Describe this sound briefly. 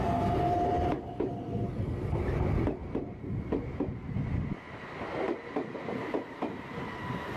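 Meitetsu 1700 series electric train creeping out of a siding over curved points.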